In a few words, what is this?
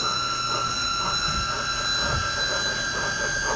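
drone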